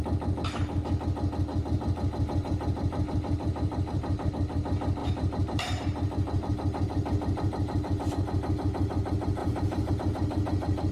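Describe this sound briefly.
Jung narrow-gauge diesel field-railway locomotive idling with an even beat. Over it come about five sharp metal clanks from the steel tipping wagons being unlatched and tipped, and later a softer rush of sand sliding out of them.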